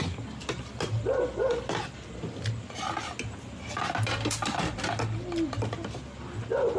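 Utensils clinking and scraping against a plate as someone eats, with sharp irregular clinks that bunch together about three and a half to four and a half seconds in. A few brief wavering pitched vocal sounds come in between.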